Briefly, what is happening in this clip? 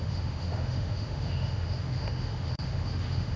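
Forest insects calling.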